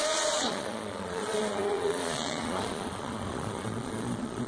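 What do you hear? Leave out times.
Race car engine accelerating hard.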